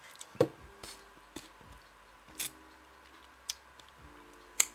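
Mouth sounds of a person chewing a bite of a sub sandwich: a few sharp smacks and clicks, the loudest about half a second in, with soft closed-mouth hums between them.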